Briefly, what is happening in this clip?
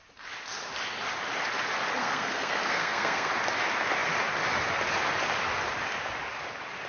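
Audience applauding after a performance.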